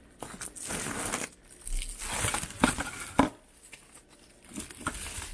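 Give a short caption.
Thin plastic takeout bag crinkling and rustling in irregular bursts as fingers work at the knot tied around its neck.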